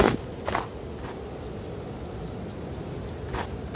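A few faint, separate footstep sounds, one soft step at a time: two in the first second and a half, then a long quiet stretch, then two more near the end.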